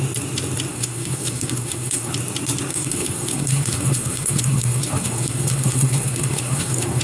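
Crackling wood fire: irregular sharp pops and snaps over a low steady hum.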